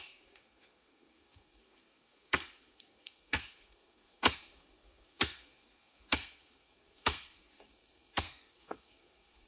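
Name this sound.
axe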